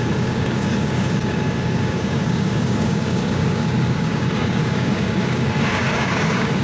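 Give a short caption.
Fire engines running steadily at a fire scene, a continuous low engine drone.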